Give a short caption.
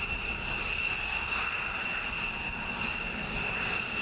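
F-15J fighter's twin turbofan jet engines running at low taxi power: a steady high-pitched turbine whine over a low rumble.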